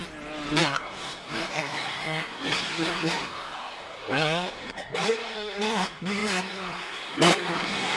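Dirt bike engine revving hard and backing off again and again as it is ridden, its pitch climbing sharply through each burst of throttle. The longest, loudest rise comes near the end.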